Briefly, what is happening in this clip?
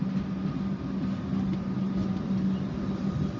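Suburban electric multiple-unit train running past along the platform.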